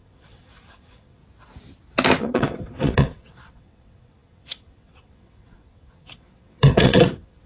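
Scissors snipping a crocheted yarn tail, with handling noise: two short, loud clusters of clicks and rustles about two and six and a half seconds in, and a few faint single clicks between them.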